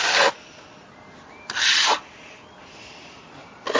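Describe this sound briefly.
Flat steel plastering trowel scraping wet silicone render across a wall, laying it on as thin as the trowel's edge.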